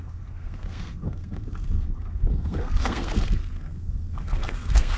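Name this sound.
fish splash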